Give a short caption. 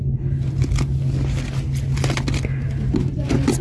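Small spiral-bound paper notebooks being handled: pages and covers rustling and tapping as a notebook is closed and slid back into a cardboard display box among the others.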